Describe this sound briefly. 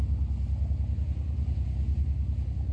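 A tour boat's engine running steadily at cruising speed, heard from on board as a loud, even, low rumble with some water and wind noise over it.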